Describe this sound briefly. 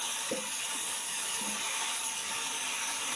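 Sawmill band saw running steadily as a log slab is fed through and sawn into a plank, an even loud noise with a few steady tones. A few light knocks of timber being handled come in now and then.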